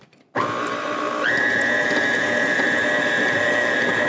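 KitchenAid stand mixer motor switched on about half a second in, beating flour into creamed butter, then stepped up to a higher speed about a second later, its steady whine jumping up in pitch.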